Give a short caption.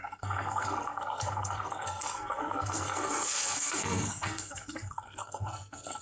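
Chicken in coconut milk simmering and bubbling in a stainless steel pot, a steady fine crackle of bubbles.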